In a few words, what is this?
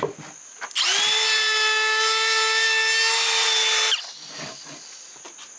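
power tool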